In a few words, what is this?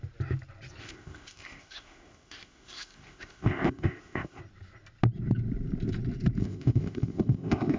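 water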